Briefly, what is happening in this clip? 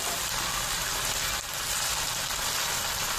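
Macaroni, chicken and carrots sizzling as they sauté in a metal pan, a steady crackle, with a spoon clicking and scraping against the pan a few times as it stirs them.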